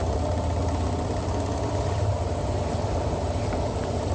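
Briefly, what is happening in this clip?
Motorcycle riding at road speed in a group of Harley-Davidson touring bikes: a steady low engine drone mixed with wind and road noise.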